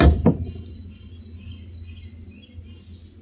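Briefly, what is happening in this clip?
Fishing tackle being handled in a boat: scattered clicks and knocks.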